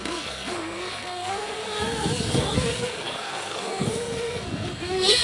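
Nitro-powered RC buggy engines revving up and down in a high whine as they race. About four and a half seconds in, one gets louder, its pitch rising sharply.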